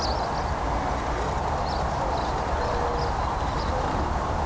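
Steady outdoor background noise with a low rumble of wind on the microphone and a few faint, short high chirps.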